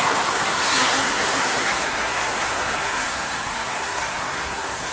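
Tyre hiss from a vehicle passing on a wet road, fading away.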